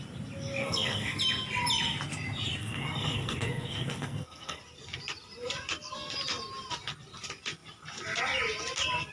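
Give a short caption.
Birds chirping and calling, in short repeated notes.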